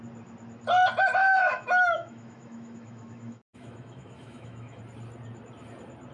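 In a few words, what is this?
rooster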